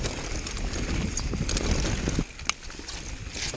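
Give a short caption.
Mountain bike ridden fast down a dirt singletrack.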